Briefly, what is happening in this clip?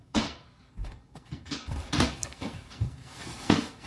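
A run of irregular thumps and knocks mixed with rustling of fabric, people moving about on a bed during a game of batting a balloon.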